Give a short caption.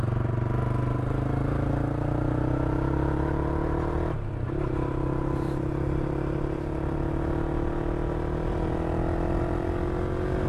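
Yamaha R15 V3's single-cylinder engine running through an aftermarket full-system Akrapovic exhaust while riding, its note climbing slowly under steady throttle.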